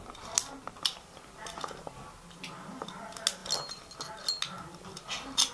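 Small metal keys and a steel ring on a string clinking and jingling as they are handled, a run of sharp irregular clicks.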